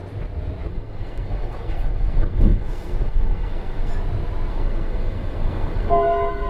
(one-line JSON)
{"title": "Berlin: U1 Hallesches Tor - Subway Ride", "date": "2001-05-20 13:33:00", "latitude": "52.50", "longitude": "13.39", "altitude": "32", "timezone": "WET"}